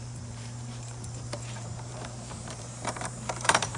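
Plastic compost barrel's hinged hatch and lid being handled: a few faint clicks, then a quick cluster of sharp clicks and rattles from the plastic and its metal hinges about three seconds in. A steady low hum and a high hiss run underneath.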